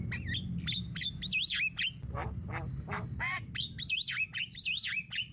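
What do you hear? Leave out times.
Javan myna singing.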